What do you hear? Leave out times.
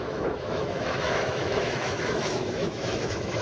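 De Havilland DH89 Dragon Rapide flying past, its two six-cylinder inverted inline Gipsy engines and propellers running steadily.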